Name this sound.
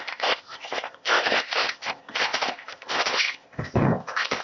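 snack bag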